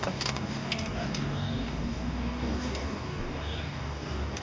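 Low, steady rumble of a nearby vehicle engine in street traffic, with a few sharp clicks, the loudest near the end.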